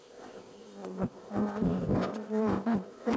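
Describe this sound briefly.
Honeybees buzzing around an opened hive.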